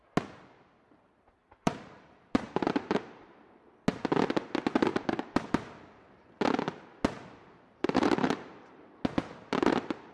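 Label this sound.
fireworks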